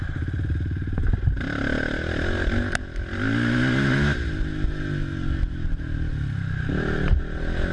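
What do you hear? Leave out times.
Race quad (ATV) engine revving up and backing off over and over as it is ridden hard along a cross-country race trail.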